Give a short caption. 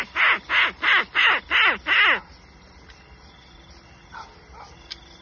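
Rat-luring call blown by mouth, imitating rat squeals.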